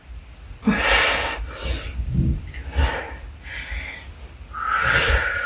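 A woman's faint breathing as she exercises: several breathy breaths, the longest near the end.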